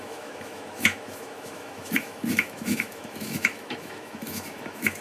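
Kitchen knife cutting onion on a chopping board: about six separate knocks of the blade hitting the board, spaced irregularly, one or two seconds apart.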